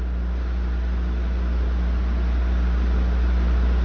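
Steady low hum with an even hiss behind it, holding level throughout, with no other event.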